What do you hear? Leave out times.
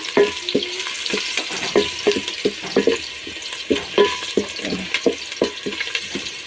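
A wooden spoon stirring sliced onions in a metal cooking pot, knocking and scraping against the pot many times at an irregular pace, some knocks ringing briefly, over a steady sizzle of the onions frying as they brown.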